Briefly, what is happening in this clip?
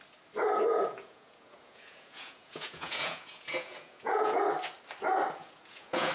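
A dog barking several times in short bursts, with scraping and clicking from pliers working at a wire in the wall in between.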